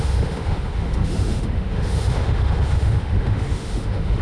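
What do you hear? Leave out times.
A boat's engine runs steadily under way while trolling, with heavy wind rumble on the microphone.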